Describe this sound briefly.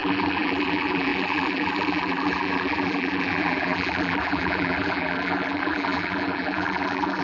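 Komatsu PC200 hydraulic excavator's diesel engine running steadily as the machine digs.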